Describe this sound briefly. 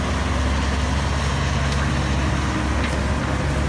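Caterpillar E110B hydraulic excavator's diesel engine running steadily under digging load, its note rising and easing as the hydraulics work, with a few sharp knocks of the bucket and machinery.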